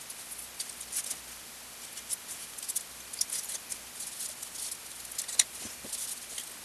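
Wooden stir stick scraping and tapping as it works epoxy on a mixing card, with light handling of a wooden cup: faint scattered scratches and small clicks, one sharper click late on.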